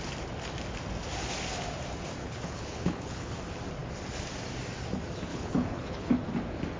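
Cat eating dry kibble from a plastic tray: a few short crunches and clicks, most of them in the second half, over a steady background of outdoor city noise.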